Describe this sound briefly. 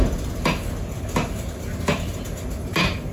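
Chef's knife slicing through chicken of the woods mushroom and knocking on the cutting board.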